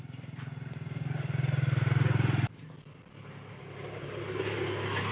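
Motorcycle engine running, growing louder and then cutting off abruptly about two and a half seconds in; a second stretch of engine sound rises again near the end.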